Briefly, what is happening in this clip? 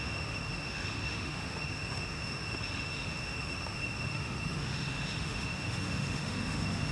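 Outdoor ambience: a steady low rumble under a constant high-pitched whine, with a few faint chirps.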